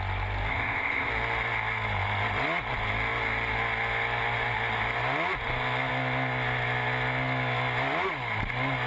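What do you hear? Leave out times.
Yamaha YZ250F's single-cylinder four-stroke engine, heard up close from a camera mounted on the bike, revving up and falling back again and again as it is ridden along a dirt trail.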